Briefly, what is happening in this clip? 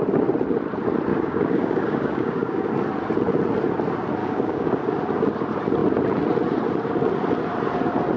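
Wind buffeting the microphone: a steady, loud rumble.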